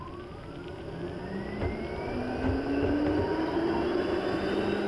Sound effects > Vehicles
Tram00053854TramDeparting
Tram departing from a nearby stop. Recorded during the winter in an urban environment. Recorded at Tampere, Hervanta. The recording was done using the Rode VideoMic.
vehicle, field-recording, tramway, transportation, tram, winter, city